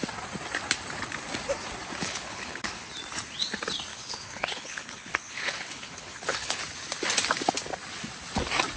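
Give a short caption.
Footsteps and rustling through dense undergrowth: leaves brushing and twigs cracking irregularly.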